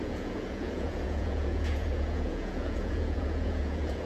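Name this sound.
machinery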